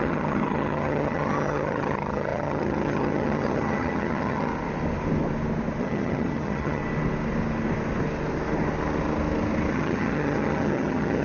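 Helicopter lifting off and climbing away, its rotor and turbine running loud and steady with a low humming drone.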